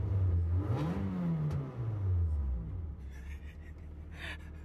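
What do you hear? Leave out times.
Toyota AE86 GTS's 1.6-litre 4A-GE twin-cam four-cylinder engine being revved while parked, heard from inside the cabin.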